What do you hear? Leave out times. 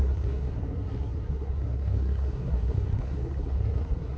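Komatsu PC60-7 excavator's 4D95LE diesel engine running steadily under hydraulic load as the boom is worked, heard from inside the cab.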